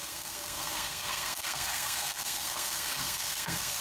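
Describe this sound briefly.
Chopped tripe, liver and meat for dulet sizzling as they fry in a pan while being stirred, with a spoon knocking against the pan several times.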